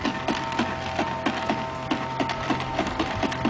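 Plastic toy lawn mower clicking as a toddler pushes it across grass, a steady run of about four clicks a second.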